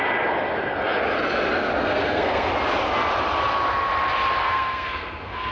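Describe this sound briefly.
Panavia Tornado jet, its two RB199 turbofan engines giving a loud, steady rushing jet noise.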